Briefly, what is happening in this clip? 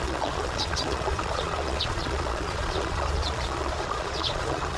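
Rice paddy water trickling and pouring steadily as it runs through a paddy drain, with short high-pitched ticks scattered throughout and a steady low rumble beneath.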